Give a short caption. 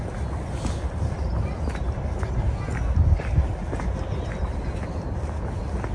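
A walker's footsteps on a paved path, light irregular steps over a steady low rumble.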